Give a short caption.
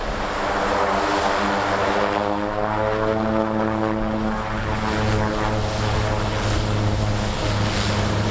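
Twin Garrett TPE331 turboprop engines of an Ameriflight Fairchild SA-227AT Expediter running as the aircraft taxis and turns onto the runway: a steady propeller and engine drone.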